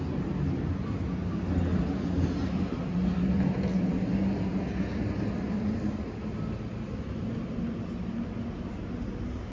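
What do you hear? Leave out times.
City street traffic.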